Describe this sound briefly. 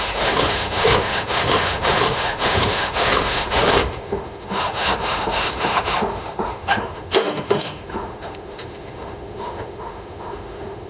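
Hacksaw sawing a slot in a cast-metal fly-cutter body clamped in a vise.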